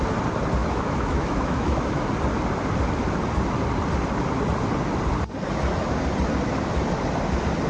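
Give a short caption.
Steady rush of a small mountain waterfall and stream pouring over boulders.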